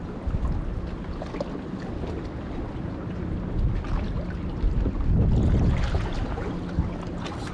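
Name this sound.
wind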